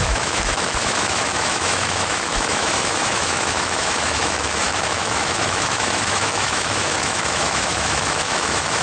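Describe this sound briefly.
Steady, even rainfall.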